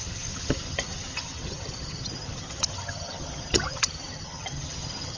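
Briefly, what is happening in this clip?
Water sloshing and splashing in a plastic tub as a baby macaque swims and thrashes in it. Several sharp clicks are scattered through it.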